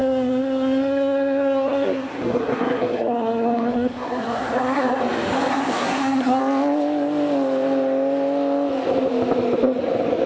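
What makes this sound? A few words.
car engine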